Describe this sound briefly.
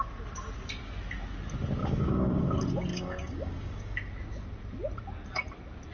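Dripping and bubbling water sounds: short, scattered rising plinks.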